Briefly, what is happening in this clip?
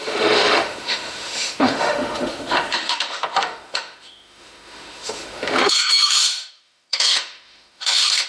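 Bench-mounted lever shear cutting sheet steel, with the cut pieces handled on a steel workbench.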